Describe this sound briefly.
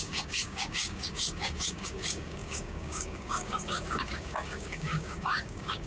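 Hands scrubbing a heavily lathered scalp during a shampoo: a dense, irregular crackle and squelch of shampoo foam, with a few short squeaks.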